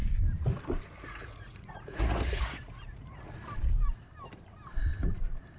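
Wind buffeting the microphone in uneven low gusts, with water lapping against the boat's hull.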